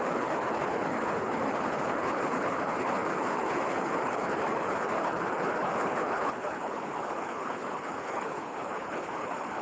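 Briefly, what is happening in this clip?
Steady rush of a river's white-water rapids and waterfall.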